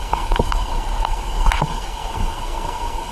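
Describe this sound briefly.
Footsteps of a person walking on a wet forest trail.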